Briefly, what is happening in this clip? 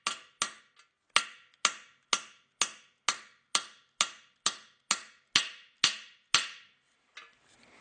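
Hammer blows on a steel seat driver, knocking a freezer-chilled valve seat insert into its press-fit counterbore in a Willys F-head engine block.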